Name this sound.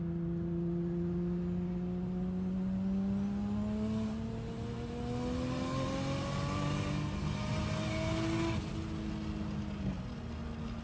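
car engine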